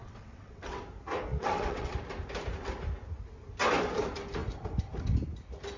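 Sheet-metal top grille of an AC condensing unit, with its fan attached, being shifted and propped open against the cabinet: irregular metal scraping and rattling, loudest about three and a half seconds in.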